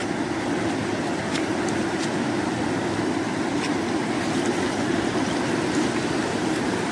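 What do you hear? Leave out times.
Muddy floodwater from an overflowing creek rushing steadily over rocky ground.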